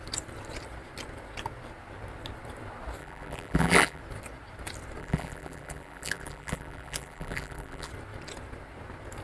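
Close-miked eating sounds: chewing and small mouth clicks, and fingers squishing and scraping rice mixed with sambal on a wooden tray. There is one louder short crunch or smack about four seconds in, over a steady low rumble.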